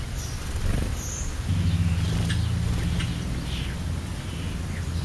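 Steady low hum that starts abruptly about one and a half seconds in and carries on, with scattered short, high chirps of small birds over it.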